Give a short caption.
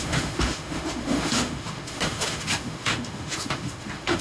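Disposable pet toilet sheets crinkling and a plastic dog-toilet tray clacking as they are handled.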